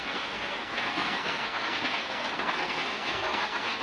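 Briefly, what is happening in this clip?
Freight train of boxcars and tank cars rolling past close by, its wheels and cars clattering steadily.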